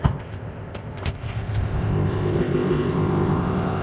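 Tractor engine running, heard from inside the cab, while tree branches brush and knock against the cab. Two sharp knocks come about a quarter second and just over a second in, followed by a louder rustling of leaves against the cab.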